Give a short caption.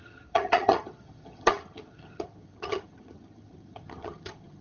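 Metal fuel filler cap of a Honda Super Cub C90 being set into the filler neck and turned to lock it.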